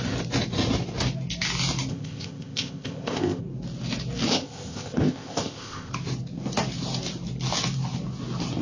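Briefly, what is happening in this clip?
Snap-off utility knife slitting packing tape and cardboard along the top of a box, with scratchy cutting strokes, taps and a few sharp clicks.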